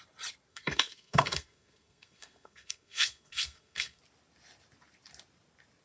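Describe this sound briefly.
Paper cutouts being glued and pressed onto a card by hand: scattered short rustles, scrapes and rubs of paper.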